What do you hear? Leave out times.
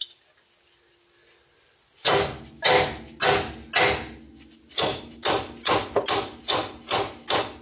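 Hammer beating on a seized bolt in the front radius rod mounting of a VW T3 bus.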